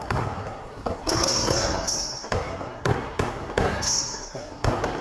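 Basketball being dribbled on a hardwood court, bouncing about twice a second, with two short high-pitched sneaker squeaks in between.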